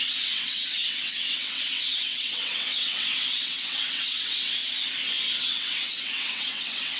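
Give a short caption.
A flock of budgerigars chattering, with many birds warbling and chirping at once in a dense, unbroken stream.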